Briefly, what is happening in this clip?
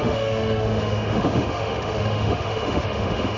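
Fishing boat's engine running steadily under way, an even low drone with a thin high whine above it.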